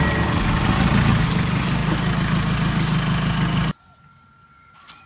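The 3.0-litre 1KZ diesel engine of a 1991 Toyota Land Cruiser LJ79 running, a loud low steady sound that stops abruptly about four seconds in. A faint steady insect drone is left after it.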